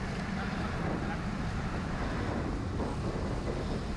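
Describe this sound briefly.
Steady wind and road rumble on a camera riding a bicycle through town traffic.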